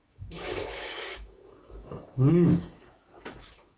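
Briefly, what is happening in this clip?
Jjajangmyeon noodles being slurped and chewed, with chopsticks clicking against a ceramic plate.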